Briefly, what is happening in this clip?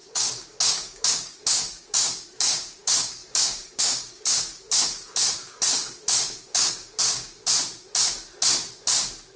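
Crossrope jump rope turning at a slow, steady skipping pace.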